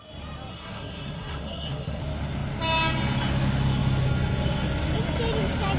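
Engines of an approaching convoy of tractors, a low rumble that grows steadily louder, with a vehicle horn sounding steadily for about two seconds from about three seconds in.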